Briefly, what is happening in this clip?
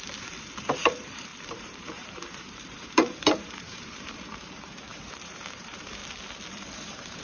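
Squash pancake (hobak-jeon) batter sizzling in hot oil in a frying pan.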